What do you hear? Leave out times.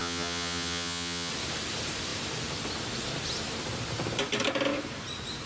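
Small ball rolling along a rough concrete ramp with a steady gritty hiss.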